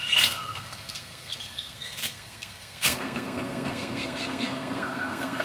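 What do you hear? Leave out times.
Bush ambience in the rain.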